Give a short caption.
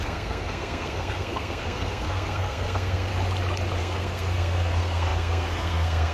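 Shallow river current running over a rocky bottom.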